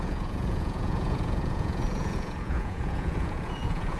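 Steady low wind rumble on the microphone of a moving motorcycle, mixed with road noise.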